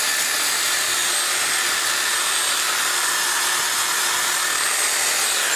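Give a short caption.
Reciprocating saw (Sawzall) cutting steel fence cable, its motor running with a high steady whine.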